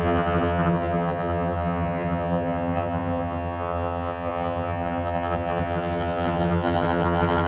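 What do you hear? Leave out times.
John Deere 450J LGP crawler dozer's diesel engine running steadily under load as it pushes dirt, its note rising and falling with the throttle.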